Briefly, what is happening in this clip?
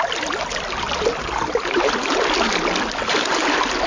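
Flowing river water.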